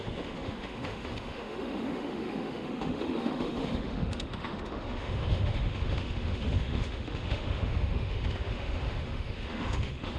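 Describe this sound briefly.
Mountain bike rolling down a rocky sandstone trail.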